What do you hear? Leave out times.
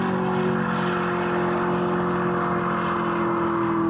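V8 muscle car engine held at high revs during a smoky burnout, the note wobbling slightly.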